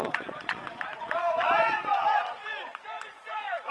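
Several players shouting and calling to one another across the pitch during a football match, overlapping voices that rise and fall, loudest about halfway through. A few sharp knocks in the first second.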